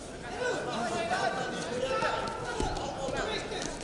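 Several people's voices calling out in a large arena during a wrestling bout, with one short thump a little before the end.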